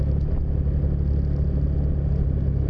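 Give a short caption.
Car engine and tyre noise of a car driving steadily, a constant low drone that barely changes in level.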